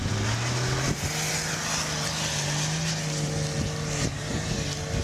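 4x4 SUV engine revving hard under load while driving through snow. Its pitch steps up about a second in and then holds steady.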